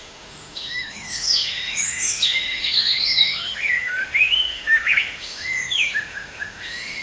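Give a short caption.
Birds chirping and calling in a dense, irregular chorus of short high chirps, swelling and easing in clusters.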